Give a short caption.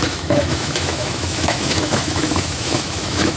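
Packaging rustling and crinkling with many small clicks and taps as a lamp is unpacked, over the steady noise of an electric fan.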